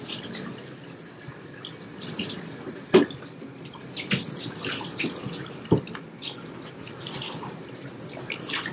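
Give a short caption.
Water running and splashing in a bathroom sink during face washing.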